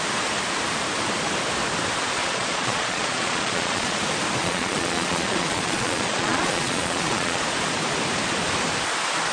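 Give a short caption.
Waterfall pouring down a rock face close by: a steady, loud rush of falling water that does not change.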